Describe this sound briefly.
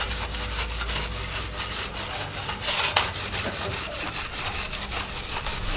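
Hand wire brush scrubbed quickly back and forth over a truck clutch disc, cleaning it: a continuous rasping scrape made of fast, rapid strokes.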